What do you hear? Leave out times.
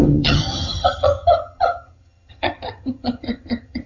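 A loud thump as a cat runs into a sliding glass door.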